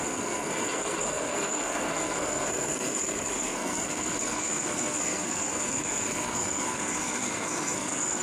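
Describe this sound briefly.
Gantry crane running steadily as it hoists a stack of concrete railway sleepers, with a constant high whine.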